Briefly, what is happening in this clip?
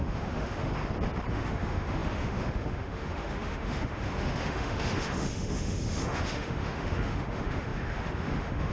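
Steady wind rushing and buffeting over the microphone of a moving bike-mounted camera, a dense, loud noise with no clear engine tone.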